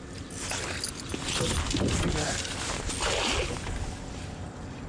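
Two knocks in an aluminum fishing boat, about half a second apart, around one and a half seconds in, followed a little later by a fainter short rushing sound.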